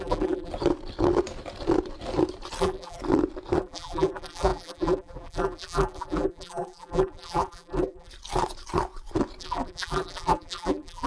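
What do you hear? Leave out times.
Hard clear ice cubes being crunched and chewed close to the microphone: a fast, unbroken run of sharp cracks and crunches.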